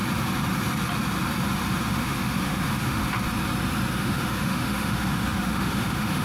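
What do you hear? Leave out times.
JCB backhoe loader's diesel engine running steadily under load as the rear bucket digs soil and swings it up to a dump truck.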